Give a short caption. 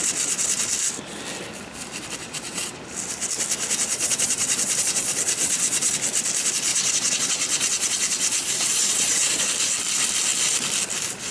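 Toothbrush scrubbing a tarnished brass model locomotive tender truck coated in cleaner paste.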